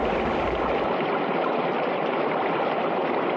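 Steady rushing of a shallow stream running over rocks, with no speech. A faint deep rumble beneath it stops about half a second in.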